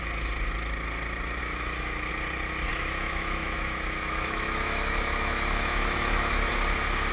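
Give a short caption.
Racing go-kart engine at full throttle.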